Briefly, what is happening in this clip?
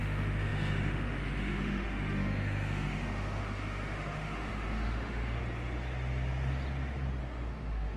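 Street traffic.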